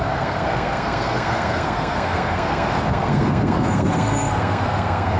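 Steady outdoor background noise with a low vehicle rumble, typical of traffic. Past the middle, a louder low rumble swells for about a second, then falls back.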